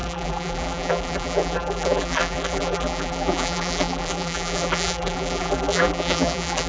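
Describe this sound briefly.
A sheet of printer paper being folded and creased by hand: scattered crisp crackles and taps as the edge is turned over and pressed flat, over a faint steady hum.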